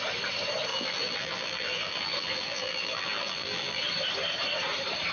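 Steady rushing of running or splashing water, with a thin steady high tone above it.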